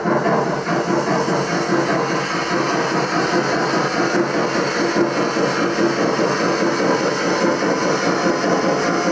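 Gauge 1 model BR 50 steam locomotive running with a small goods train, a steady running sound of the locomotive and wagons on the track.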